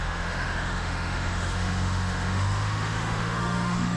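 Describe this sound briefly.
Four-wheel-drive vehicle's engine running steadily at low speed over a dirt track, with tyre and body noise.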